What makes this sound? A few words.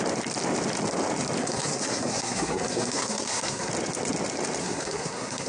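wind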